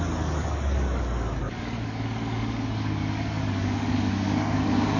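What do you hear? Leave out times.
Heavy diesel truck engines running, heard across a series of short clips.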